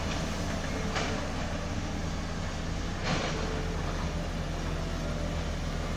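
Excavator's diesel engine running with a steady low rumble. Two short noisy swishes come about one and three seconds in.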